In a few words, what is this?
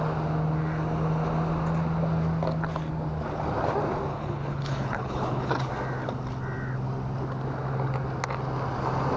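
engine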